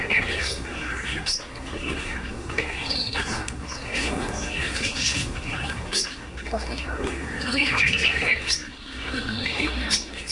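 Small birds chirping in quick bursts, near the start and again about seven and a half seconds in, with a thin high trill starting near the end. Light sharp clicks and taps come in between.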